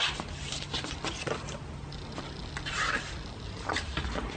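Photocards and plastic card sleeves being handled and slid into binder pockets: soft rustling, scraping and small clicks, loudest just at the start.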